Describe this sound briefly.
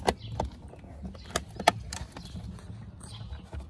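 Irregular plastic clicks and knocks of a Volkswagen MK5 GTI side-mirror housing being handled and snapped back into place on the door.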